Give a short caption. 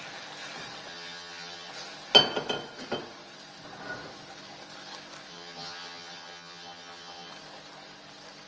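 Hot dry-cooked caramel sizzling as water is poured into it in a metal saucepan and stirred with a wooden spatula.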